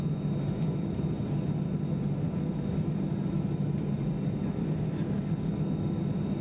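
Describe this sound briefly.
Cabin noise inside an Airbus A320-214 taxiing after landing, its CFM56 engines at idle: a steady low hum with a faint constant high tone and a few light rattles.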